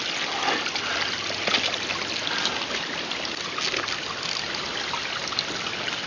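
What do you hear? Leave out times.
Shallow creek water trickling and flowing steadily over rocks.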